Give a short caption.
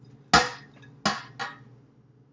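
Kitchenware knocks and clinks.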